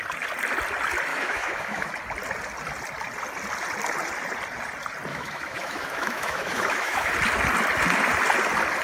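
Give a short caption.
Underwater recording.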